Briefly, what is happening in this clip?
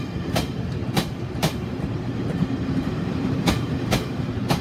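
Electric passenger train pulling out and rolling past, its wheels clicking over rail joints in a steady rhythm over a low rumble.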